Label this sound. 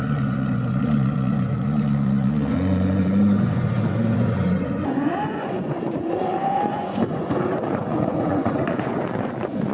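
car engine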